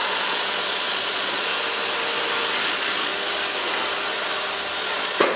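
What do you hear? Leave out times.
Water sprayer of a waterjet cutting machine's slab washer, hissing steadily as it rinses cutting sludge off the stone slab.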